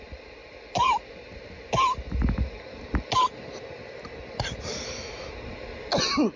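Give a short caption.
A man coughing loudly and repeatedly, with throat clearing.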